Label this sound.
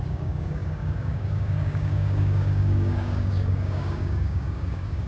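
engine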